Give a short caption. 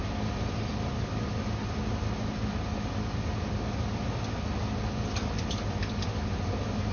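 Steady low mechanical hum with several constant tones.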